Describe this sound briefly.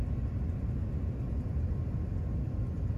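Cabin sound of a Boeing 787-9 landing.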